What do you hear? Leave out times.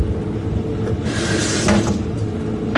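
Kitchen handling sounds: a few separate knocks and clunks of things being moved or set down.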